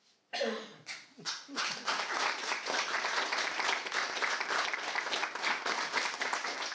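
Audience applause: after a sudden loud start, a few separate claps grow into dense, steady clapping that cuts off abruptly near the end.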